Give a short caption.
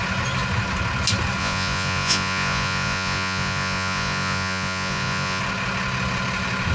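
A vehicle engine idling steadily, with a few sharp metallic clanks.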